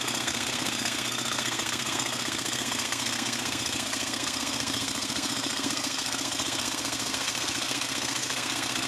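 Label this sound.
ATV engine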